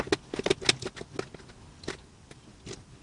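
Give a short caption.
Chef's knife tapping and clicking on a plastic cutting board in irregular strokes as raw cuttlefish is chopped.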